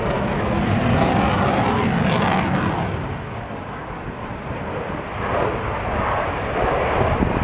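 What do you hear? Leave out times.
Fighter jet flying an aerobatic display overhead.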